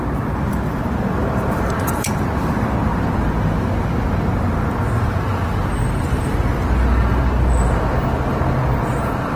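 Titanium frame-lock folding knife (Steve Karroll Fatty SES) flipped open on its bearing pivot, the blade snapping into lock with one sharp click about one and a half seconds in, over a steady low background rumble.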